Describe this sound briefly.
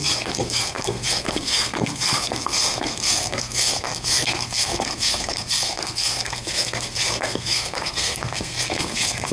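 A dog licking lickable treat paste off a wooden cutting board.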